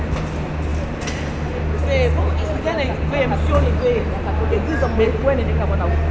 Tours, France - Tours station
The very noisy Tours station atmosphere. The diesel engines flood the huge station with a heavy drone sound. After a walk in the station, I buy a ticket in the office, and I go out near the fountain.